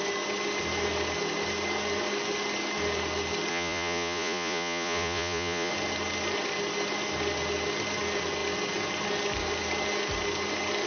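Electric mixer running steadily with a constant motor whine, creaming ghee and icing sugar together.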